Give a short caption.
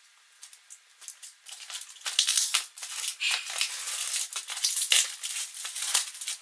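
Gift packaging being opened by hand, crinkling and rustling.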